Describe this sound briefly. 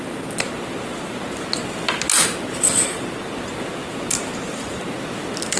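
Lego bricks being pulled apart and set down: scattered sharp plastic clicks and taps at irregular intervals.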